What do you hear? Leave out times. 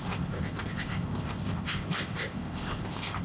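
Ginger kitten purring steadily while being stroked on the head, with faint rustles of the hand moving over its fur.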